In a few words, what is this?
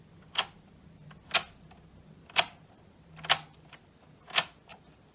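ticking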